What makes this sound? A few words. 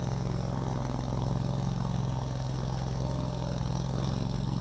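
skid steer engine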